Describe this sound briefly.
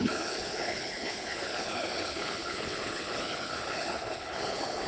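Turbine-powered RC model helicopter in flight: the small gas turbine gives a steady high whine over a rushing noise, the pitch wavering gently up and down as the helicopter moves about.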